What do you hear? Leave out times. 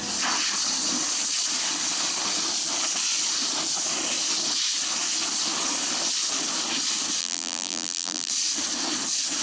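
Fire hose nozzle spraying water, a loud steady hiss.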